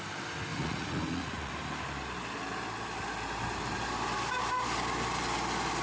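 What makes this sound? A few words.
garbage truck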